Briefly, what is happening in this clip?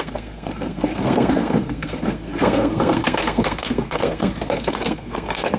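Puppies scrabbling and playing in sand inside a plastic paddling pool, knocking empty plastic water bottles about: irregular clicks, crinkles, knocks and scuffles.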